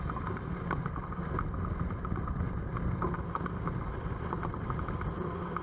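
Motorcycle engine running steadily at cruising speed, with a low rumble of wind.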